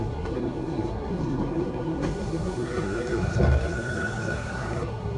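Sydney electric suburban train heard from inside the carriage as it slows along a station platform: a steady low rumble with a humming tone from the train's electrical equipment that changes to higher steady tones about two and a half seconds in, and a single thump near three and a half seconds in.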